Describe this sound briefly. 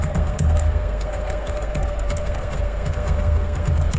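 Typing on a computer keyboard.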